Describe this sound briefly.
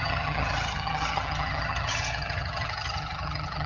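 Captain 250DI mini tractor's diesel engine running steadily as it hauls two loaded sugarcane trailers.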